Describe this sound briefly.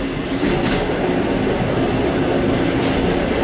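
Suburban passenger train running along the track, heard from inside its vestibule.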